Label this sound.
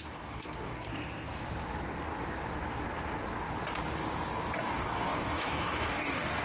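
float switch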